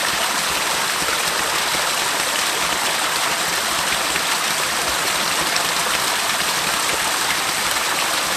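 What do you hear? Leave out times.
Small woodland waterfall splashing over rocks into a shallow stream: a steady, even rush of running water.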